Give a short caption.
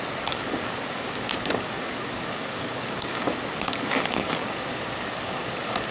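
Sheets of a scrapbooking paper pad being turned one after another.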